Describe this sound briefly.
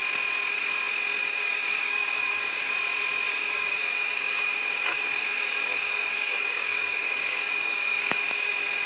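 Cockpit voice recorder audio inside a Yak-42D cockpit during engine start: a steady high-pitched whine.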